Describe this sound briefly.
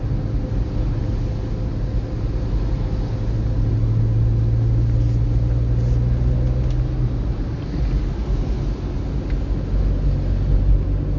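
Engine hum and road noise of a car driving on wet roads, heard from inside the cabin.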